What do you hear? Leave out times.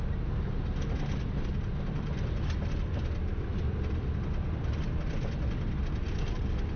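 Mercedes-Benz truck's diesel engine droning steadily, heard from inside the cab while driving, with scattered brief knocks and rattles over the cracked road surface.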